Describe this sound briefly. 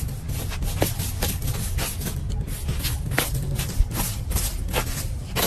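Plastic-bristled push broom sweeping sand and grit across paving stones, a run of short, irregular scraping strokes.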